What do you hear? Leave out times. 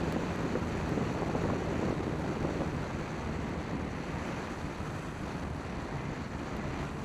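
Wind rushing over the microphone with the low drone of a Dynam Waco RC biplane's electric motor and propeller.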